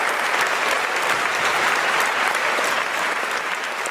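Audience in a concert hall applauding steadily, a dense wash of many hands clapping, beginning to fade near the end.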